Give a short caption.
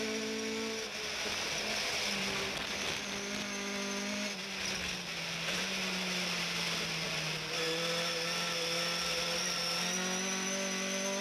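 Race pickup truck's engine heard from inside the cockpit under full racing load. The pitch climbs as it accelerates, drops sharply at each gear change, and sags gradually as it slows for corners, over a wash of wind and road noise.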